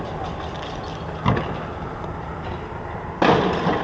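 Road traffic noise: a steady rush, with a dull thump about one and a half seconds in and a louder sudden knock near the end that tails off.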